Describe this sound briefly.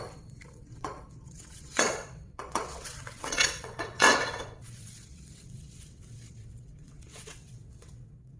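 Plastic wrap being cut with a box-cutter blade and peeled off a new metal motorcycle exhaust header pipe, with sharp metallic clinks and scrapes of the pipe and blade.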